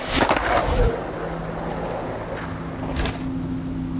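Skateboard rolling on pavement with several sharp clacks, most of them in the first second, over a steady low hum that sets in about a second in.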